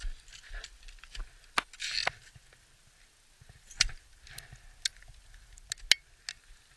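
Ice axe picks and crampons striking and biting into snow-covered ice: irregular sharp knocks, about nine of them, with a short scraping crunch about two seconds in.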